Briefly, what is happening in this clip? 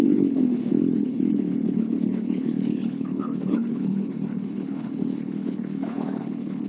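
An engine running with a steady hum.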